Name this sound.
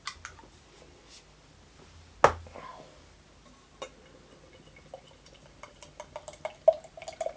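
beer can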